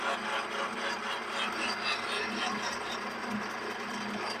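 Vintage Ward's Powr-Kraft metal lathe running with a steady hum and whir, its carbide tool finishing a turning pass on a mild steel rod.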